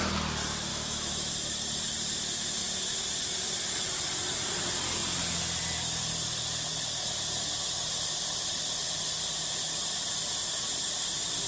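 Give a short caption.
Motorbikes passing one after another on a nearby road, each engine swelling and fading as it goes by, about four passes. Underneath, a steady high insect hiss.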